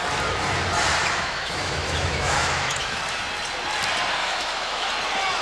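Arena crowd noise during live basketball play, swelling and easing in waves, with faint basketball bounces on the hardwood court.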